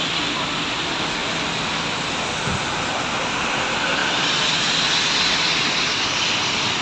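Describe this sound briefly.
Steady hiss of rain and of tyres on a wet street, swelling gently a couple of times as vehicles pass.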